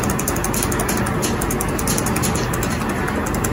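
Enter key on a Lenovo ThinkPad laptop keyboard tapped rapidly and repeatedly, quiet, even key clicks, pressed during boot to bring up the startup interrupt menu.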